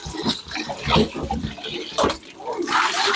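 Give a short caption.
Water running from a kitchen tap into a sink while dishes are washed, with scattered clinks and knocks throughout.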